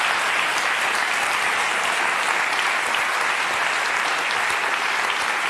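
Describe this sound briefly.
Studio audience applauding.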